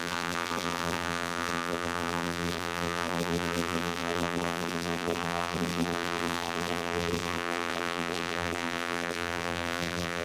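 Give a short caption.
Model BLS RBDe 4/4 multiple-unit train by mtr running along the layout track: a steady whirr of its small electric motor and wheels on the rails, with light clicks over the rail joints.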